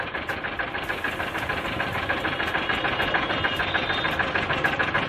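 Small engine running steadily at idle with a rapid, even knocking beat.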